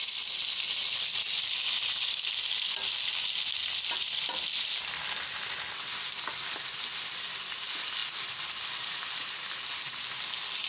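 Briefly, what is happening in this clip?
Food frying in hot oil in a pan, stirred and scraped with a wooden spatula: sliced onions first, with a few sharp taps of the spatula.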